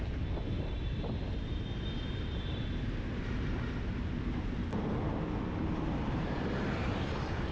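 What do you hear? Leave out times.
Wind rushing over the microphone of a handlebar-mounted camera on a moving bicycle, a steady low rumble, mixed with the noise of road traffic.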